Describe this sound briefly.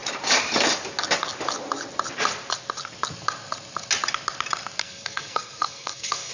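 Spoons and utensils clinking and scraping against stainless steel pots: a few scattered knocks.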